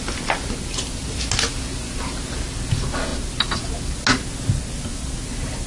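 A glass microscope slide being swapped on the microscope stage: a few faint, scattered clicks and taps of glass and metal, with one sharper click a little past three and a half seconds in.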